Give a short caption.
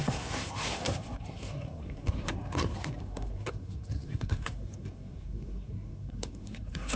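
Shopping-haul packaging being handled and unwrapped.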